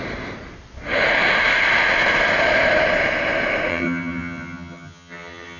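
A man's big audible breath: a long, noisy breath out that starts suddenly about a second in and slowly fades away over about four seconds.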